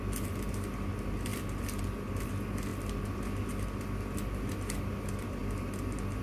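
Plastic 3x3 puzzle cube being turned by hand, its layers clicking in quick, irregular runs, over a steady low hum.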